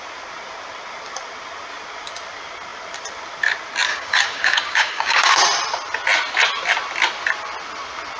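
Computer mouse scroll wheel ratcheting and mouse clicks: a string of sharp clicks starting about three and a half seconds in, with a dense rapid run of clicks in the middle.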